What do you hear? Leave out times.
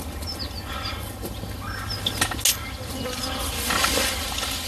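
A few short, sharp clicks and knocks close to the microphone.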